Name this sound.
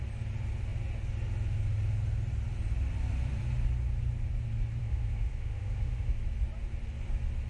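machine rumble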